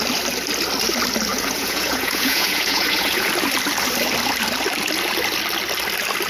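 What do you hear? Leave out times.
River water flowing and sloshing around a person wading through it, with a few sharper splashes from steps.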